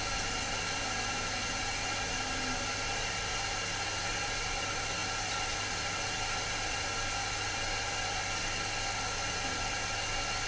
The leaky tap in the old bathroom, Reading, UK - Leaky old tap
The now extinct sound of the leaky tap in our old bathroom. Before the recent re-fit, our bathroom tap was constantly pouring water away. We had to secure a flannel around it with a rubber band, to channel the heavy leak into the bath and to stop water from going back into the faucet and leaking down through the bath into the electric system of the lights in the kitchen below, thus tripping the fuse-box! So we had constantly this sound. The long, slow, eternal hiss of the bathroom tap leaking. It's stopped now and we have a fancy new bathroom, but it has changed the way the house sounds to remove the bath and get rid of this leaky faucet which was a sonic feature of daily life for some months round here.
7 January